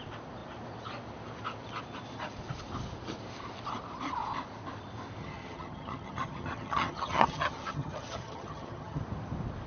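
Bull terrier panting hard during fetch, in short rapid breaths. The loudest cluster of sharp sounds comes about seven seconds in.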